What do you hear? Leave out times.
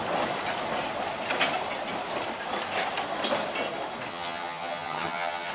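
Narrow-gauge freight train wagons rolling along 2 ft gauge track, with wheels clicking and clanking on the rails and couplings rattling. Now and then a sharper click stands out, and the sound slowly fades as the train draws away.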